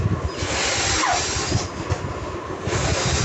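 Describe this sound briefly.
Balloons being blown up by mouth.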